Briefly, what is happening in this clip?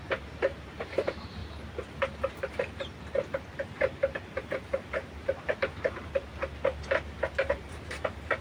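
A flock of white broiler chickens clucking softly and continuously in short repeated calls, with higher short peeps and many small clicks among them.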